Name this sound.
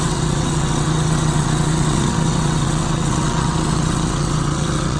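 sawmill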